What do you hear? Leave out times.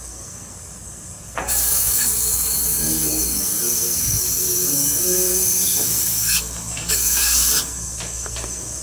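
Lift table being lowered, its air release hissing.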